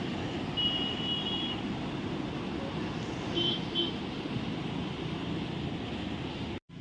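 Steady rushing roar of a swollen, muddy river in flood. Two short, high vehicle-horn toots from road traffic come about half a second in and about three and a half seconds in. The sound cuts off abruptly near the end.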